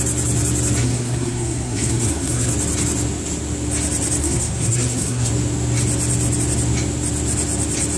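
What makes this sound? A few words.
pencil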